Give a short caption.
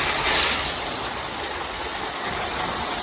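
LEGO 12-volt train running on its plastic track.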